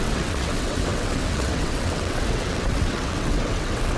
sortie parking opéra, Lyon, France - On va où là
Lyon sortie du parking de l'Opéra par l'ascenseur direction place Pradel. Je viens de récupérer mon DAT qui était en réparation, 2 micros shure BG 4.0 dans un bloc de mousse avec poignée spéciale enregistrement de la marche, enregistreur DAP1 Tascam. Extrait d'un CDR gravé en 2003.
France métropolitaine, France, 30 September 2003, ~12:00